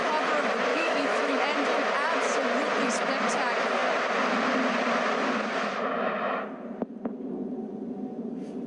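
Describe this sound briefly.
Blue Origin New Shepard booster's BE-3 hydrogen rocket engine firing loud and steady during its powered vertical landing.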